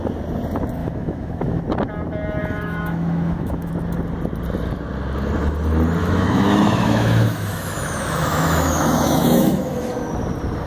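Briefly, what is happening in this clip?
Diesel semi tractors pulling past one after another, engines revving under load; one blows black smoke from its stack.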